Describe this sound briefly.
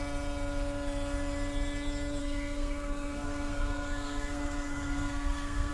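Table-mounted router spinning a lock miter bit and cutting along the edge of a quartersawn white oak board fed past it, a steady high whine over a low rumble: the first of two passes.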